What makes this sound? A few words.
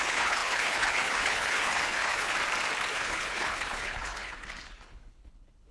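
applause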